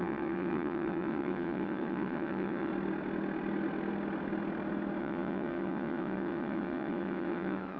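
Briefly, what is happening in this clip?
Heavy bulldozer diesel engine running steadily, with a pulsing low drone.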